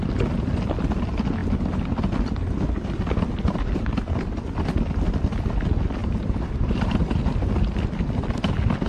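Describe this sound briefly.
Footsteps on a gravel trail in a steady walking rhythm, over a constant low rumble.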